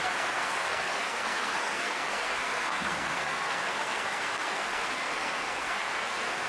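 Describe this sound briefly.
Large audience applauding steadily after a performance.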